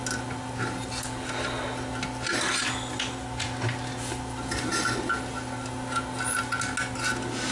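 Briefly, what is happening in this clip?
Small clicks, taps and scraping from hands handling wires and parts in a tube radio chassis, in irregular clusters over a steady low hum.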